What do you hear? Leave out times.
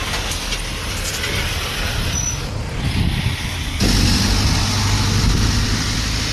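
Lorry engines running and moving past, growing louder over the stretch.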